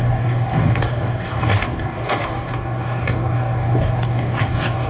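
A child eating quietly: a handful of short, sharp clicks and taps of a spoon and food against a cardboard meal box, over a steady low hum.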